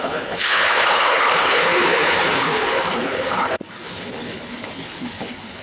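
Ground tomato paste poured into hot tempering oil in a steel kadai, sizzling sharply from about half a second in and fading away. The sizzle breaks off abruptly a little past halfway, leaving only a faint hiss.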